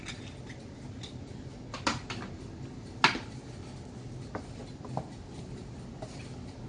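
A few sharp knocks and clicks of kitchenware, the loudest about three seconds in, then a wooden spoon stirring cooked rice and beans in a stainless steel pan, over a faint low hum.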